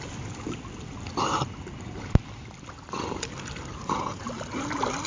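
Water splashing and sloshing as a dog swims through a shallow river, over the trickle of the current, with short louder splashes about a second in and again around two and a half seconds in.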